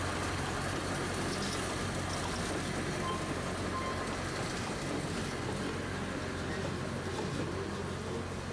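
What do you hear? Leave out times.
Hunslet four-wheel diesel-hydraulic locomotive's engine running steadily as it hauls a short freight train past, with the wagons rolling along the track behind it.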